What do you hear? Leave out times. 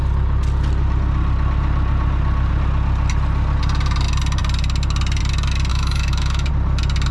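Tractor engine running steadily at low revs, a deep even throb.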